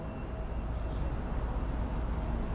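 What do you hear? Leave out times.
Steady low rumble of airport background noise.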